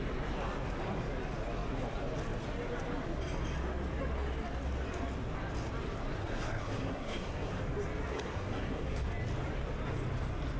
Berlin, Cafe Kotti - ambience on balcony, demonstration passing-by
ambience heard on the balcony of Zentrum Kreuzberg, sound of a demonstration, and a rare moment of only a few cars at this place.
(log of an radio aporee live session)
Berlin, Deutschland